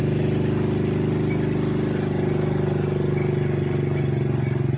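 Motorcycle engine running steadily under way, holding an even pitch.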